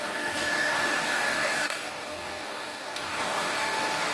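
CNC router with a 12 kW spindle and boring head machining solid wood: a steady machine rush with a thin high whine, broken by three short clicks a little over a second apart.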